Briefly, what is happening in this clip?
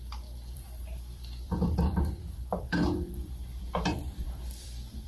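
A wooden utensil knocking and scraping against a glass jar as tomato puree is scraped out into a cooking pot: a string of separate knocks.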